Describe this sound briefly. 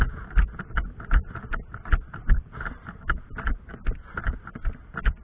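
A player running, heard from a body-worn camera.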